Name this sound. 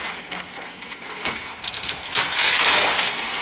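toy car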